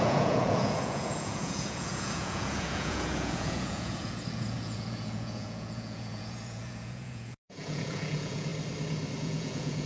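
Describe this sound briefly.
Passenger train rumbling over a steel truss bridge, fading away. After a sudden cut a diesel-hauled passenger train approaches, growing steadily louder.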